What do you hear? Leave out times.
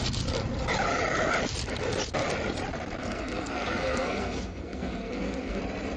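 Axial Capra 1/10 RC rock crawler with a Hobbywing Fusion SE 1800kv brushless motor crawling slowly over rocks: a faint steady motor and gear whine.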